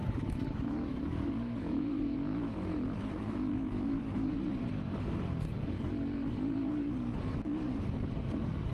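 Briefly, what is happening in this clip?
Enduro dirt bike engine running loud under throttle, its note rising and falling continuously as the rider works the throttle over rough trail.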